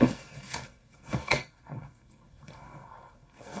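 Rummaging through belongings: a few short rustles and knocks of things being handled in the first second and a half, then fainter rustling.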